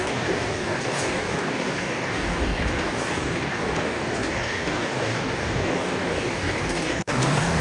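Steady rushing outdoor noise, broken off for an instant near the end.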